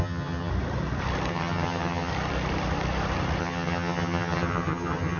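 Small motorcycle running steadily on the move, with wind and road noise on the microphone.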